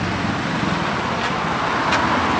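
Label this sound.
frying food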